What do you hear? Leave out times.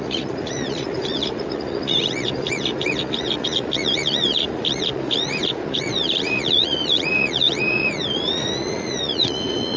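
Metal detector (Nokta The Legend) sounding a target.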